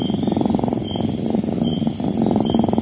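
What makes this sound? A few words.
cat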